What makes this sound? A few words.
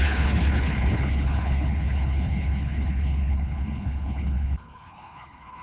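train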